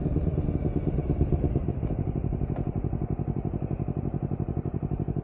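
Honda CBR250RR motorcycle engine at low revs as the bike slows, its exhaust note settling into an even, rapid pulse.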